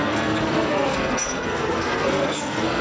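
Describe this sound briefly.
A 1941 Chevrolet COE truck being driven, heard from inside its cab: its engine runs at a steady, loud level under road and cab noise, with faint light rattles.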